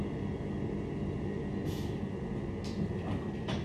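Cabin sound of a Queensland Rail IMU 120 series electric multiple unit coming to a stop at a station: a steady low rumble with a faint steady whine. Brief hisses come about halfway through and again near the end.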